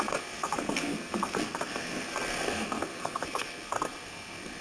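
Scattered small clicks and wet smacks from a baby being spoon-fed mashed banana, his mouth working on the food and the spoon, over a steady hiss.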